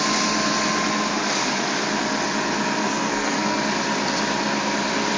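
Fire truck's engine-driven pump running steadily, supplying water to a hose line: an even rushing noise with a steady hum.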